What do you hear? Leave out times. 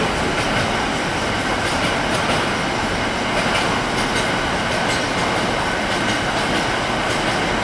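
Loaded container wagons of a long freight train rolling past at speed on the fast line. A steady rumble of steel wheels on rail, with faint clicks scattered through it.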